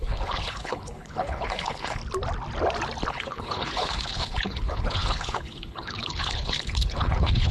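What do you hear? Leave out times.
Kayak paddle strokes, the blades dipping, pulling and dripping in a steady run of splashes, with water trickling off the paddle and lapping at the hull.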